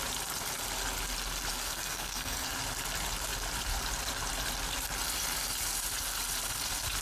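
Curry sizzling and simmering in a metal pan on the hob: a steady hiss that grows a little louder about five and a half seconds in.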